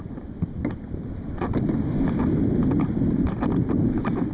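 Sea water sloshing and rushing along a Feelfree Moken 10 kayak close to the microphone, with many sharp drips and splashes. The rushing wash grows louder about two seconds in.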